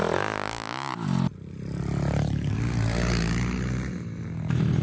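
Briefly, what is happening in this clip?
Small four-stroke pit bike engines revving, the pitch rising and falling again and again.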